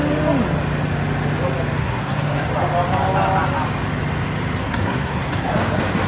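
Indistinct voices speaking briefly over a steady low hum, with a few faint clicks.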